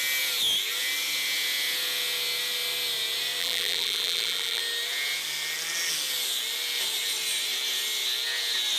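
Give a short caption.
Corded angle grinder's cut-off disc grinding into the Barronium composite armour of a motorcycle D-lock shackle, its motor whine dipping in pitch as it is pressed into the cut.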